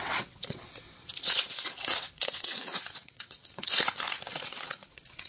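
Foil wrapper of a Topps Star Wars Galactic Files trading-card pack being torn open and crinkled in the hands, in a series of short rips and rustles.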